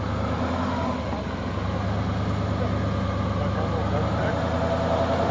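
Chevrolet pickup truck engine running at low speed, a steady low hum, as it pulls an empty boat trailer up a launch ramp.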